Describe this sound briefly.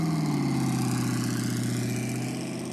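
Supercar engines from a Bugatti Chiron and a Ford GT driving off.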